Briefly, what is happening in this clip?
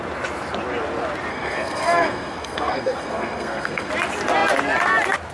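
Players and spectators calling out across the ballfield throughout.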